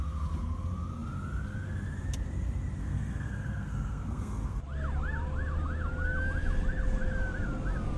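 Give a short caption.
Fire truck sirens from a DFES pump and light tanker responding.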